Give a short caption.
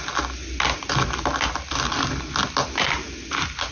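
Candy-coated M&M's chocolates clicking against one another and sliding over a molded paper plate as fingertips push and sort them: a steady run of small, irregular clicks.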